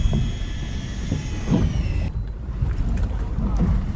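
A small electric motor whines steadily, its pitch dropping slightly just before it cuts off about two seconds in, over the low rumble of the boat and wind. Two dull thumps stand out, one at the start and a louder one a little under two seconds in.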